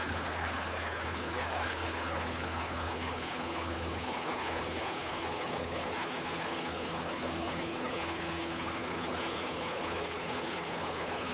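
Single-engine Cessna's piston engine and propeller running at steady high power through the takeoff roll and initial climb, heard as a loud, even drone from inside the cabin.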